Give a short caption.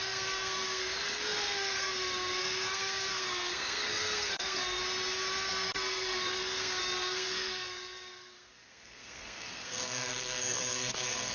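Small high-speed rotary engraving drill whining steadily as its bit grinds into a crystal glass block, the pitch dipping and recovering slightly as it is pressed into the glass.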